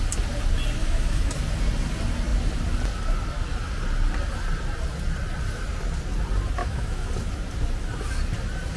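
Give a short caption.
Street ambience.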